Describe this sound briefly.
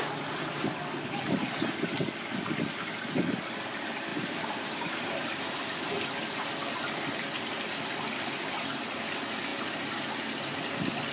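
Steady rush of running tap water in a kitchen.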